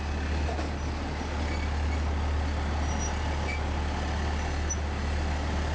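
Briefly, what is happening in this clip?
Hitachi RHN diesel railcar's engines revving up as it pulls away on the next track, the pitch climbing, dropping back and climbing again with each gear change, over a steady low diesel rumble.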